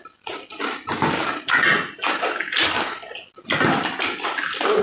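People eating golgappas (pani puri): crisp puri shells crunching and the spiced water slurped, in a string of short, irregular mouth sounds.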